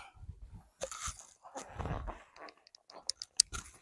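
A stiff new waxed-suede Chelsea boot with a wedge sole being pulled off the foot by hand: irregular leather rubbing and scuffing, with a few sharp little clicks a little after halfway.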